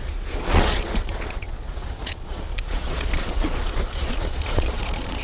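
Handling noise close to the microphone: a jacket sleeve rustling and scraping over the camera, with scattered small clicks of fishing gear and a dull thump near the end.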